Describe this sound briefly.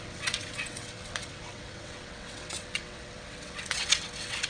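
Scattered light clicks and taps of fishing rods being handled and knocked together.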